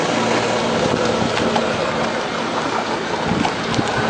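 Small solar-powered car rolling on asphalt: a steady low hum from its drive over a hiss of road and outdoor noise, with a few light clicks.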